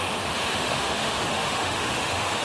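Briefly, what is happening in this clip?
Fast current of water rushing steadily through a concrete channel: water let out in a rush from a store held back upstream, driving fish into a net.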